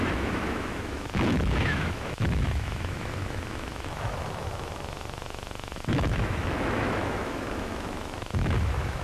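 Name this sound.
artillery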